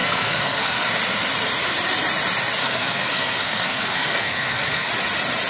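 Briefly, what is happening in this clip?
A full waterfall rushing steadily.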